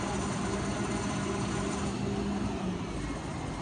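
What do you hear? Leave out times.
A digger derrick truck's diesel engine runs steadily, driving the derrick's hydraulics. Whining tones rise and fall as the boom and auger are worked.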